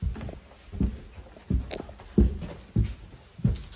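Footsteps climbing carpeted stairs: a regular series of dull thuds, about one every two-thirds of a second.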